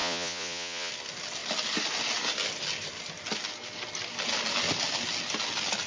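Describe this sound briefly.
Shark vacuum with its brushroll head running over debris-strewn carpet.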